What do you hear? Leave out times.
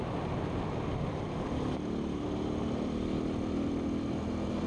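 Keller Crono 110 scooter's small single-cylinder four-stroke engine running under way, with wind and road noise.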